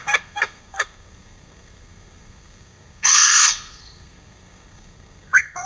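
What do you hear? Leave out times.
Albert's lyrebird singing: a varied string of calls separated by short gaps. It runs through harsh buzzy notes, rising whistles and quick runs of clicks.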